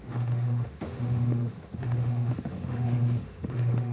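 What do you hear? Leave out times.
Wanke Sally washing machine agitating a load in soapy water.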